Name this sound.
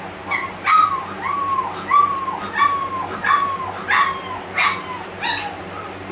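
puppy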